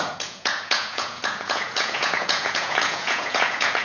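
A small audience clapping: sharp hand claps come several times a second, on a fairly even beat, through the whole stretch.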